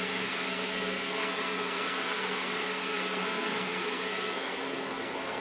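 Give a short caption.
Steady hum of a fiber laser marking machine's cooling fans, a few even tones over a broad hiss.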